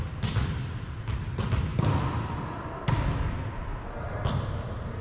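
Volleyball being hit during a rally in a large, echoing gym: several sharp slaps of hands on the ball. They are mixed with high squeaks, one held for over a second near the end, that match sneakers on the hardwood court.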